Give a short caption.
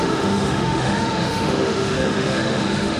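Railway locomotive turntable turning.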